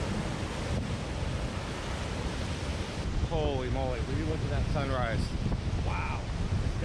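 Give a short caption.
Surf washing in over rocks and sand at the water's edge, a steady rush, with heavy wind buffeting on the microphone.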